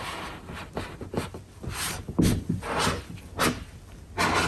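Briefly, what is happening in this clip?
Squeegee wrapped in a microfiber towel rubbing and scraping over a vinyl decal on a car bonnet in short, irregular strokes, faint throughout.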